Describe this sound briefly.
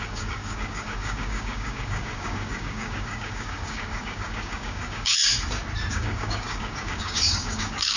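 Siberian husky panting steadily while being petted.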